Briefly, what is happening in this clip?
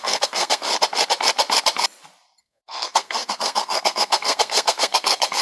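Flour being sifted through a fine mesh sieve into a glass bowl.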